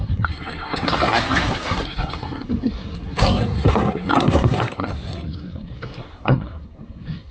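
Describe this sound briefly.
Water splashing and gear knocking against a fishing kayak while a hooked snapper is brought alongside and netted.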